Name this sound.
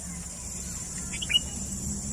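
bulbul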